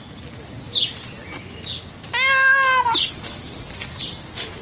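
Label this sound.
cat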